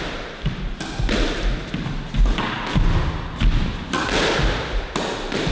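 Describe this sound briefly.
Squash rally: the ball struck by rackets and thudding off the front wall and floor at an uneven pace, each hit echoing around the enclosed court.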